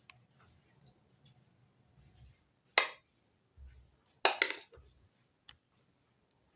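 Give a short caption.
A spoon spreading thick cream in a glass baking dish, scraping and clinking against the dish: scattered soft clicks.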